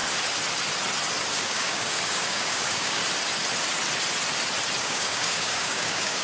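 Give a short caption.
Duduma Waterfall, a tall horsetail falls: a steady rush of falling water, even and unbroken throughout.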